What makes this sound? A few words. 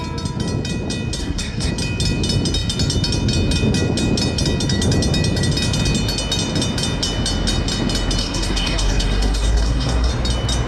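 passenger train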